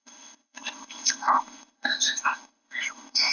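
A faint voice, whispering or speaking very low, in short broken bursts with dead silence between them.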